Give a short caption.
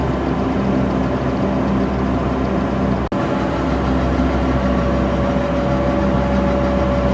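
A 1993 Sanden 851 six-color web offset press running: a steady mechanical drone with several constant hum tones.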